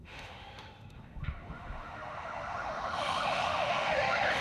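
Police sirens approaching, starting about one and a half seconds in and growing steadily louder: several sirens overlap, their pitch sweeping quickly up and down.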